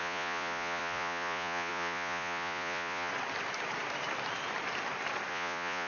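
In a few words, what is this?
applause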